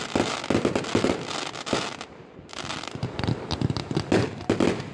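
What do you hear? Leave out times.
Aerial fireworks display.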